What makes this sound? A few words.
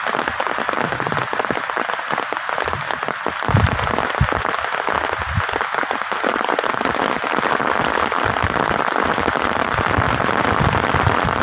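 rain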